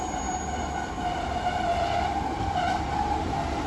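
British Rail Class 150 Sprinter diesel multiple unit drawing into a platform and slowing, with a low engine rumble and a high whine that dips slightly in pitch and grows louder as it nears.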